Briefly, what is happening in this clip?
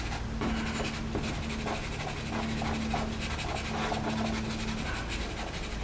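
A Caran d'Ache black pastel pencil scribbling on pastel paper in many quick, short scratchy strokes.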